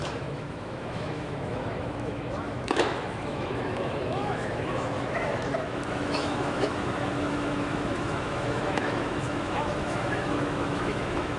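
Ballpark ambience at a baseball game: indistinct voices and chatter, with one sharp crack about two and a half seconds in and a few fainter clicks later.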